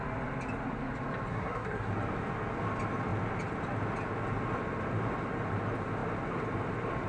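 Massey Ferguson 6150 tractor running steadily under load, heard from inside its cab, while a Welger AP53 conventional small-bale baler works behind it, picking up and baling hay.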